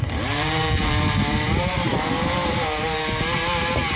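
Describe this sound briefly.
Gas chainsaw engine revving.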